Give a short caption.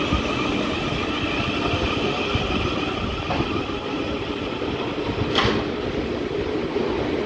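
South Western Railway Class 444 Desiro electric multiple unit moving along the platform, its traction motors giving a steady whine of several tones over a low rumble.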